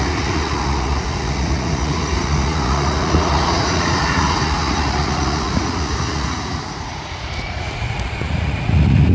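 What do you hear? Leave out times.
Boeing 737-800 jet engines running: a steady rush with a high whine on top.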